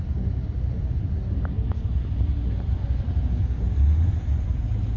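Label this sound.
car engine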